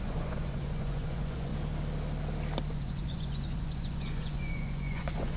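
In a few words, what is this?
bird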